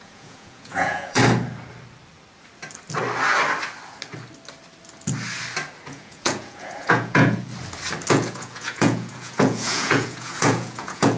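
Playing cards being dealt onto a tabletop, each card landing with a sharp tap, about two a second through the second half. One louder knock about a second in, and a short rustle of the cards a little after.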